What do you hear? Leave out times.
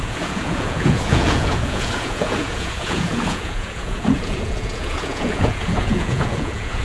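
Wind buffeting the microphone on an open boat at sea, with waves slapping the hull; an uneven, gusty rumble with no steady tone.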